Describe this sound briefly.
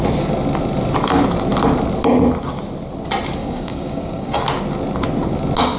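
Plastic Lego bricks clicking as pieces are handled and pressed onto a plate on a wooden table: about ten sharp, uneven clicks.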